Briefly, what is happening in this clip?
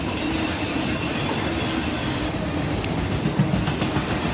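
Autorack freight cars rolling past: a steady, loud sound of steel wheels running on rail, with a faint high squeal from the wheels.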